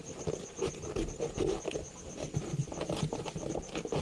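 Scissors cutting into a thin plastic soda bottle: irregular snips and crackling of the plastic as the blades work through it.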